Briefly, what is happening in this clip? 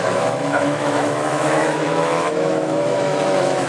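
Engines of several small race cars revving up and down as they race, their pitch rising and falling with acceleration and braking.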